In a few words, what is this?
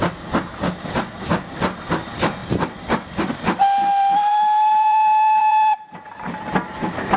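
steam train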